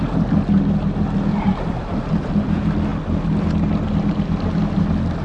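Yamaha GP1800R SVHO jet ski's supercharged four-stroke four-cylinder engine running steadily at low speed while it warms up.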